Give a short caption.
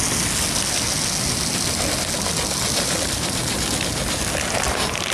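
Aller Aqua Primo 2 mm fish-feed pellets being poured and measured out.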